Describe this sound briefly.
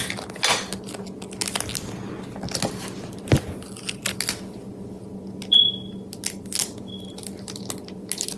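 Hands handling cut paper pieces and clear sticky tape on a wooden tabletop.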